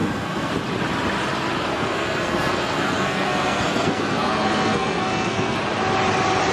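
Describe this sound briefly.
Steady road traffic: cars and motorcycles passing close by on a busy road.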